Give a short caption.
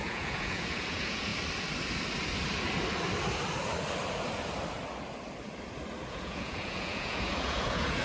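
Ocean surf breaking and washing up and back over a pebble beach.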